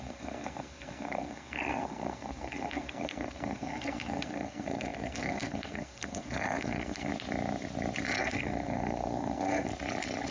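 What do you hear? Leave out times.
Three-month-old ragdoll kitten purring steadily while it kneads and suckles on a blanket, with many small, quick sucking clicks over the purr.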